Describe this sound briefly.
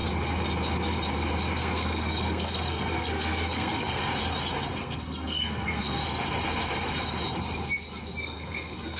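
Crawler bulldozer working: a steady engine drone under high squealing from its steel tracks, with a few sharp clanks.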